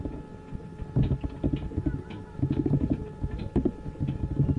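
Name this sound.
keyboard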